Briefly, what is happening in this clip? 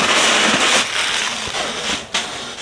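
Packaging being handled in a cardboard box.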